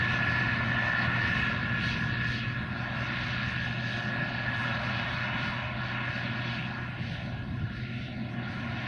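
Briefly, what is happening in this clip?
Case IH 2166 Axial-Flow combine running while harvesting corn: a steady diesel engine drone with a high whine above it, slowly fading as the machine moves away.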